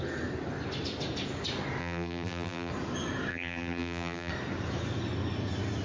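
A bird's short, quickly rising chirp about three and a half seconds in, with a shorter call near the end, over a steady low background rumble; a few faint clicks come before the first chirp.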